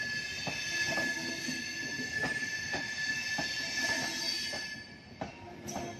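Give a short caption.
LHB passenger coaches of an express train rolling slowly into a station.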